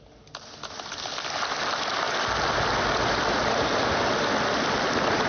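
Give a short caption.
Large audience applauding.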